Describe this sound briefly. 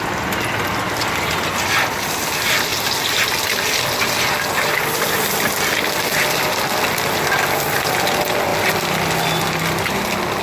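Egg sizzling on a large flat street-stall griddle, with a metal spatula scraping and tapping on it against a background of street traffic.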